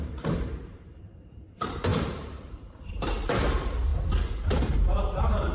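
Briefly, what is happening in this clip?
Squash ball being struck by rackets and smacking off the court walls during a rally.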